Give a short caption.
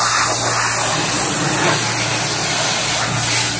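Pressure washer spraying a high-pressure jet of water onto a jet ski's fibreglass hull: a steady hiss of spray over a steady low hum from the pressure washer.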